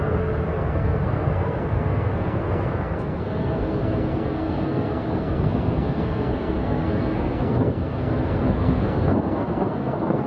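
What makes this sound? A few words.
jet airliner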